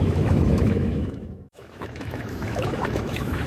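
Wind buffeting the microphone, with the wash of sea water. The sound drops out for a moment a little before halfway, then carries on.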